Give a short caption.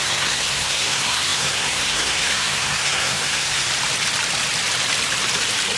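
Small backyard pond waterfall spilling over stacked stones into the pond.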